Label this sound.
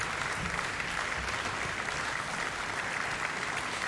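applause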